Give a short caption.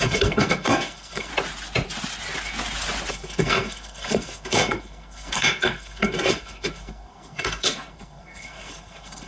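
A socket tool on the motorcycle's front sprocket nut gives scattered clicks.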